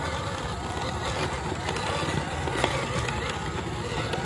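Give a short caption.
Small RC rock crawler's stock 180-size brushed electric motor and gearbox running as it drives over rough ground, with a few sharp clicks of tyres or chassis on stones.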